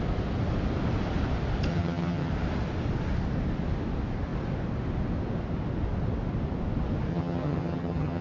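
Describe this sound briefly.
Rough ocean surf breaking, with wind buffeting the microphone.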